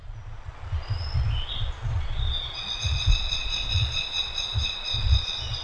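Open jungle ambience with a bird's steady, held call starting about two seconds in, over an uneven low rumble.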